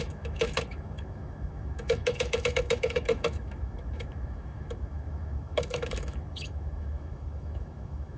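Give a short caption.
A small bird's beak tapping rapidly on a pickup's side mirror and window glass, pecking at its own reflection.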